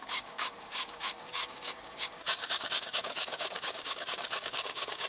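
Young green papaya being shredded on a plastic julienne slicer: a steady run of rasping strokes, about three a second, quickening to about four a second about halfway through.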